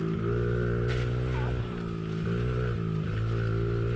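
Pit bike engine running under throttle while being ridden on a dirt track. Its pitch dips briefly three times, about every second and a half.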